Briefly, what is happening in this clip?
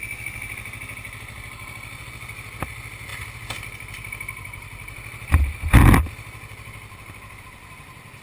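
Sport motorcycle engine idling steadily.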